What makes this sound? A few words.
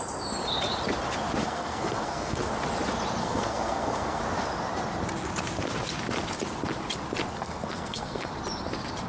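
footsteps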